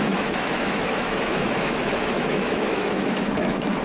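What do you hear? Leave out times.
Bicycle riding noise: a steady rush of tyres and wind on the microphone.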